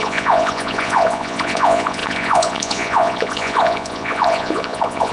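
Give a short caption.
Wet fingers rubbing over soft, damp modelling clay, squeaking with each smoothing stroke: about ten short falling squeaks in a steady rhythm, with small wet, sticky clicks.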